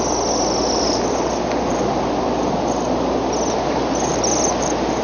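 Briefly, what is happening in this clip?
A flock of Bohemian waxwings calling.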